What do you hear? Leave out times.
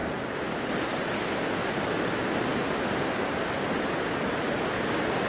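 Small waves breaking on a sandy beach, a steady hiss of surf.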